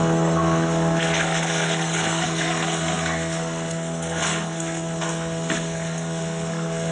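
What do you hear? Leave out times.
Electric sawdust machine running steadily, with a strong, even hum from its motor and belt conveyor.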